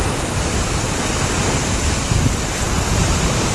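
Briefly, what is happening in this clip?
Ocean swell surging and breaking against the base of a sea cliff, heard from high above, with wind buffeting the microphone in uneven gusts.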